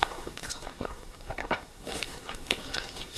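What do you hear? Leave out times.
Close-miked chewing of a soft, cream-filled crepe roll cake: wet, sticky mouth sounds and lip smacks in an irregular run of short clicks.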